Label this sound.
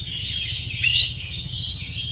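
bird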